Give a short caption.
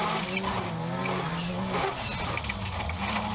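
Stock car's 16-valve turbo engine, heard from inside the cabin, revving hard.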